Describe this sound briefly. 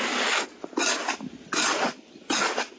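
Fresh snow being swept and shoved off a table top by hand.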